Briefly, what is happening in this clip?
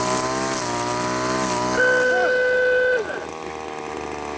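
Two-stroke gas string trimmer running.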